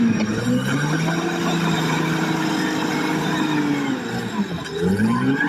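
Crawler bulldozer's diesel engine working under load as the blade pushes soil. Its pitch sags about four and a half seconds in, then climbs back up.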